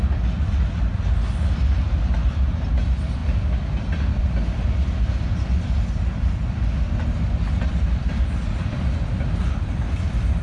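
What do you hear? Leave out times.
Empty covered hopper cars of a freight train rolling past: a steady low rumble of steel wheels on the rails, with faint scattered clicks.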